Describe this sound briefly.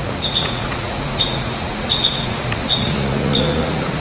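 Outdoor ambience.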